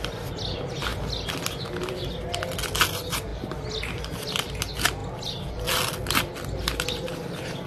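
Lined notebook paper rustling and crinkling in short, irregular snaps as hands fold and crease it, over a steady low hum.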